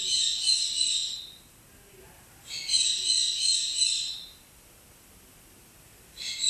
1395 Grantham Dr - Room sound
During the day it's mostly the sounds of the ac occasionally turning on and off, and a car can be heard more frequently during the weekdays, the noises of the birds drown out the silence in the mornings and afternoons.
Illinois, United States, 13 October, 10:17